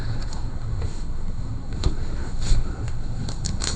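Trading cards slid and flipped by hand, giving scattered faint clicks and rustles over a steady low hum. Near the end comes a quick run of sharper rustles as the foil wrapper of the next pack is handled.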